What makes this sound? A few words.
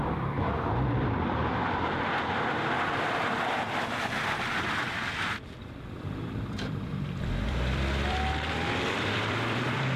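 car engine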